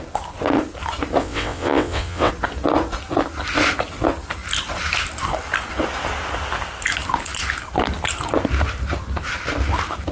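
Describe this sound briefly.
Slate pencil being bitten and chewed, with sharp, irregular crunches.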